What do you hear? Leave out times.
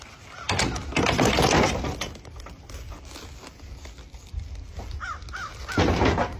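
American crow cawing several times at uneven intervals.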